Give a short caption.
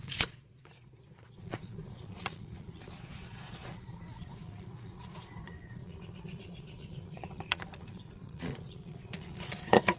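Wooden sticks and planks knocking and scraping as they are laid into the firebox of a clay-and-brick wood stove: a few separate sharp knocks.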